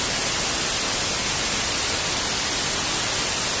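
Television static: a steady, loud hiss of white noise from an untuned analogue TV screen.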